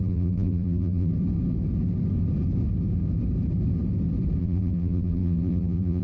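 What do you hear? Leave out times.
Steady, loud engine and air noise heard inside an airliner's cabin in flight just after take-off, a dense low rumble with a faint whine that rises slowly in pitch.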